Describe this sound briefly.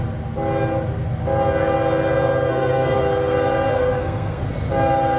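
CSX freight locomotive's multi-chime air horn blowing a series of long blasts with short breaks, as for a grade crossing, while the train approaches.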